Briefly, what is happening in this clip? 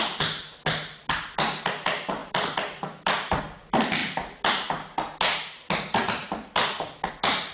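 Tap shoes striking a hard floor in tap dancing.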